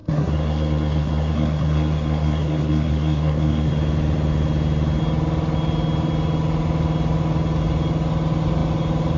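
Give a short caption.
Piper Super Cub's four-cylinder engine and propeller droning steadily in cruise flight, heard from inside the cockpit.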